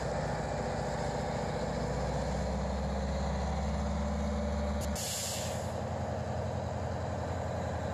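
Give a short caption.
Heavy fire-rescue truck's diesel engine running as it moves slowly, its pitch rising and falling.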